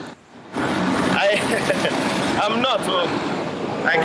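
A man laughing over a remote video-call line, with a steady rush of background noise from the link that comes in under a second in.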